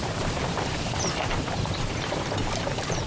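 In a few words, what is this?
horse hooves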